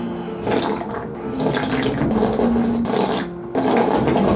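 Slurping homemade duck broth from a lacquered soup bowl, in three long noisy slurps with short breaks between them.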